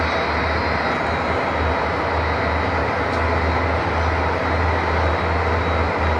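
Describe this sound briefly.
A 600-ton hydraulic press's power unit running: a steady low drone with an even hiss above it, unchanging throughout.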